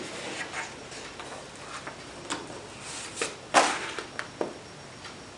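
Large sheets of chart paper being handled: laid down on a table and flipped over on an easel. Short rustles and light knocks come in a quick string, the loudest about three and a half seconds in, and then stop.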